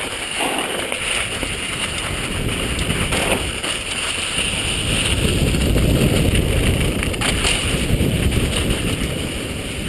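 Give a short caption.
Wind rushing over a helmet-mounted camera's microphone together with mountain bike tyres rumbling and rattling over a dusty, rocky downhill trail, rising and falling with speed. A few knocks from bumps.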